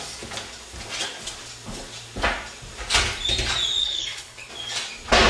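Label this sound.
door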